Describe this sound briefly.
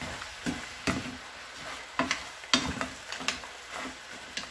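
Mussels in their shells and whole shrimp sizzling in a hot frying pan while a wooden spatula stirs them, with frequent clacks and knocks of the spatula and shells against the pan.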